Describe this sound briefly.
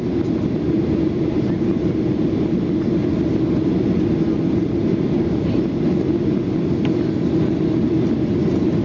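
Steady cabin drone of a Boeing 737-800 climbing, heard from a window seat behind the wing: the hum of its CFM56-7B turbofan engines, with a steady low tone under a constant rush of airflow.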